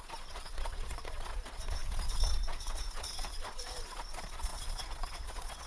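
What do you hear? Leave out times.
Hooves of mule teams clip-clopping on a paved road as covered wagons roll past, many uneven strikes overlapping, over a steady low rumble.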